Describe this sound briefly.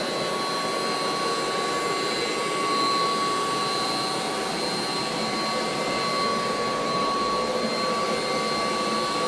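Vintage Kirby Heritage Turbo upright vacuum with a 13-inch cleaner head running while it is pushed over carpet. The motor sounds as a steady rush of air with a constant high whine on top.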